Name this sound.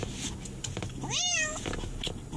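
cat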